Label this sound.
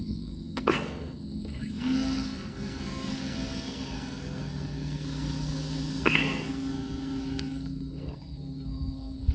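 RC plane motor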